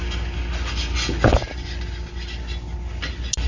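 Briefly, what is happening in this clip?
Flat steel recoil-starter spring of a small Johnson/Evinrude outboard being wound by hand, counterclockwise, into its metal starter housing: irregular metallic clinks and scrapes as the coils slide and catch.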